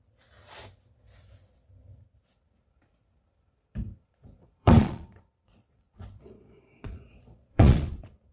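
Lump of wet clay being wedged on a wooden workbench: two heavy thuds about three seconds apart as it is slammed down, with softer knocks between.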